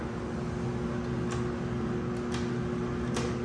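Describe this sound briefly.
Steady mechanical hum inside a TKE traction service elevator car, with several low held tones that fade in and out.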